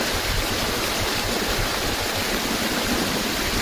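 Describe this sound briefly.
Noisy stream: a steady rush of running water, with small brief splashes now and then.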